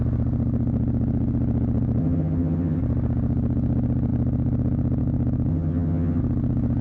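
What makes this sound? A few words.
motorcycle engine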